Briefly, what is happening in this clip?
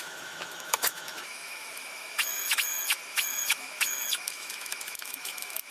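A CNC router's spindle motor running with a steady whine.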